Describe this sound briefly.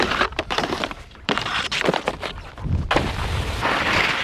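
Skis carving and scraping across packed snow.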